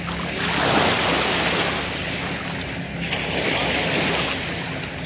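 Small waves washing and lapping in shallow lake water, swelling and fading every second or two, with wind on the microphone.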